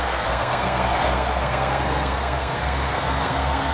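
Tractor-trailer driving past: a steady low engine and road rumble.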